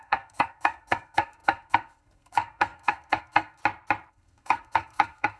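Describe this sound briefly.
Kitchen knife slicing a cucumber into thin rounds on a plastic cutting board.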